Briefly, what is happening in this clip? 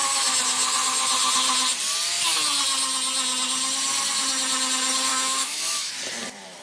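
Angle grinder with an abrasive disc sanding rust off the steel blade of a butcher's cleaver: a steady motor whine with a gritty hiss.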